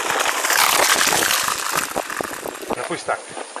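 Mountain bikes rolling past on a dirt and gravel track: a crunching, crackling tyre noise that swells to a peak about a second in and then fades away.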